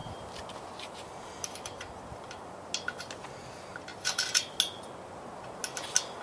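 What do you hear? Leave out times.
Light metallic clicks and clinks of a nut being threaded by hand onto a bolt through a steel bracket on a metal stand.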